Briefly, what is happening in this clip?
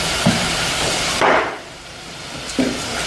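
Dragonfly larvae sizzling as they fry in an aluminium pot, with a utensil stirring and knocking against the pot now and then.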